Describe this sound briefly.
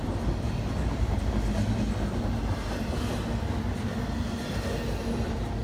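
Double-stack intermodal freight train's well cars rolling past.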